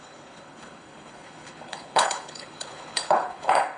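A spoon knocking against a dish three times in the second half: short clinks that ring briefly.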